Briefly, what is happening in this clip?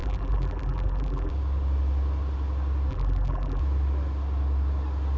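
Heavy engines running steadily: a loud, unchanging low drone with faint steady tones above it.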